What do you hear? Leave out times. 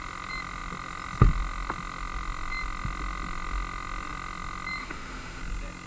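Handling noise from an RC plane with a camera mounted on it as it is picked up and carried: rubbing and bumps against the camera.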